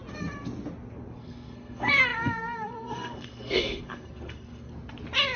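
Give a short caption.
Cat meowing several times.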